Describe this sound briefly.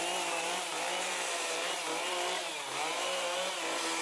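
Shindaiwa two-stroke chainsaw running at high revs while cutting through a log, its pitch rising and falling as the chain works through the wood.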